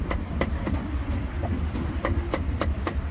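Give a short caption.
Cleaver chopping cooked meat on a thick wooden chopping block.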